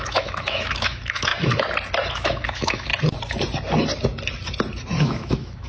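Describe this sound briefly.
French bulldog licking and slurping wet food from a glass bowl: a quick, irregular run of wet smacks and clicks of tongue and teeth against the glass.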